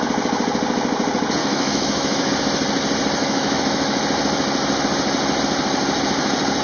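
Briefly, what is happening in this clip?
Maize grinding mill running: a single-cylinder stationary engine chugging steadily with a fast, knocking pulse while the mill grinds maize. The tone of the machinery changes abruptly several times.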